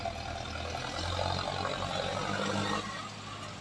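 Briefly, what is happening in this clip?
Diesel engine of a tractor front loader running and working under load while it carries and tips gravel.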